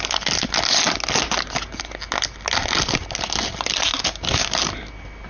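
Wrapper of a Topps Finest baseball card pack being torn open and crinkled by hand, a dense irregular crackling that stops about four and a half seconds in.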